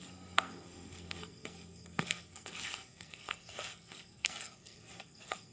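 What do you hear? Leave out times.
Plastic spoon stirring and scraping a dry, crumbly carp bait mix in a plastic bowl: irregular rustling of the grains, with sharp clicks where the spoon knocks against the bowl.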